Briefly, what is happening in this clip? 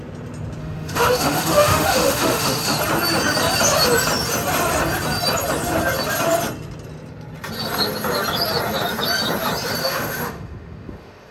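Kobelco SK350-8 excavator travelling on steel crawler tracks, the track links clanking and squealing loudly, with two short breaks.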